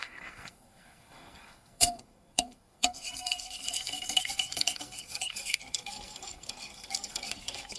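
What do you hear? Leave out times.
Eggs cracked one after another into a glass bowl, a run of sharp cracks and taps.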